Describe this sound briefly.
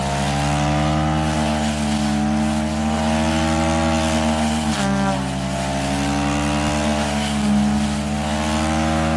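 Petrol brush cutter fitted with a homemade disc blade cut from 1 mm steel, running steadily while mowing tall dry grass.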